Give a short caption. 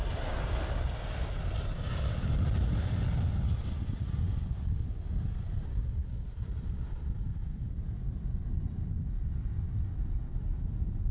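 Airliner engines passing by and moving away.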